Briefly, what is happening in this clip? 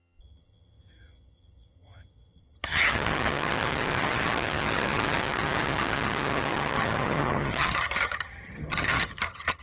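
Onboard-camera audio of an MPC Red Giant model rocket flying on a C6-3 motor.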